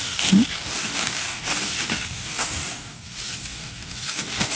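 Light rustling and crinkling as hands in thin plastic gloves push through green bean leaves at the base of the plants.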